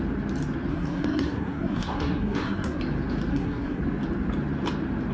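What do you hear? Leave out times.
Fingers pulling apart fried fish and mixing it through rice, giving scattered small crisp clicks and wet squishes over a steady low hum.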